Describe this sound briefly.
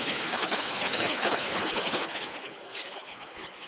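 Loud, dense rattling and road noise inside a moving city bus, its body and fittings clattering rapidly.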